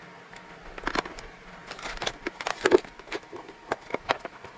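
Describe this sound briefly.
Hands handling plastic storage containers and a packet of hamster treats on a desk: scattered clicks and taps of plastic.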